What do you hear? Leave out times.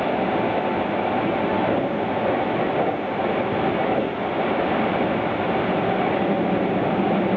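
Keihan 9000-series electric train running, heard from inside the car.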